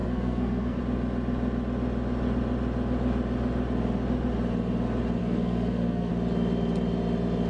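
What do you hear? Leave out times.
Bobcat E35 mini excavator's diesel engine running steadily under hydraulic load, heard from inside the cab.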